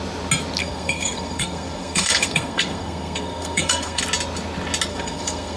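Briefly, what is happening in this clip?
Metal fork clinking and scraping against a large plate as the last scraps of salad are gathered up.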